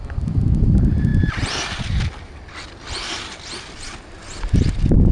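Brushless electric mini monster truck (HPI Savage XS Flux) driving off across grass, heard as short hissing bursts about one and a half and three and a half seconds in. Wind rumbles on the microphone throughout, loudest in a gust near the end.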